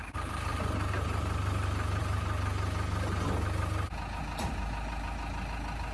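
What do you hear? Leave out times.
JCB 3DX backhoe loader's diesel engine running steadily, revving up louder at times as the hydraulics work the arm and loader.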